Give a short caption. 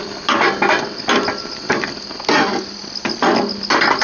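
Clattering clicks and knocks of charcoal briquettes and the metal box grill being handled.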